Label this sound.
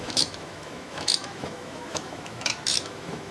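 socket wrench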